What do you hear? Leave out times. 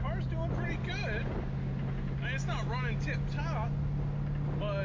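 1967 Chevrolet Caprice's engine and road noise heard from inside the cabin while driving: a steady drone whose pitch climbs slowly as the car gathers speed.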